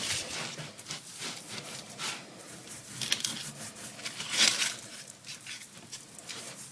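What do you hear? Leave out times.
Hands rubbing seasoning and steak sauce into raw steaks on a plate: irregular wet rubbing and smearing strokes.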